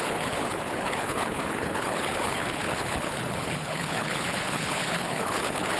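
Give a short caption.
Steady rush of air over the onboard microphone of a Skywalker FPV plane in flight, mixed with the drone of its propeller.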